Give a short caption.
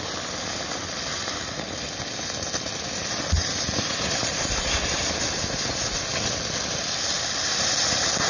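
Saltpeter-and-sugar mixture burning in a foil packet on dry grass, hissing steadily with crackling and scattered sharp pops.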